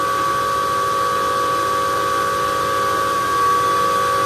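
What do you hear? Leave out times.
Antminer S9j Bitcoin miner's cooling fans running at full start-up speed: a loud, steady whine made of several fixed tones over a rush of air. It has not yet settled to its normal, lower running speed.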